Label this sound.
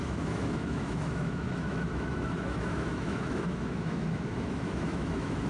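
subway train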